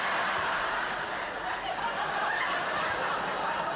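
Theatre audience laughing, a steady wash of laughter.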